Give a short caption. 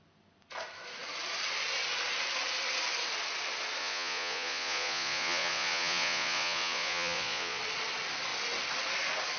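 Lego electric train running on plastic track: a wavering motor whine over the rattle of wheels and gears. The whine rises as the train speeds up and fades as it slows.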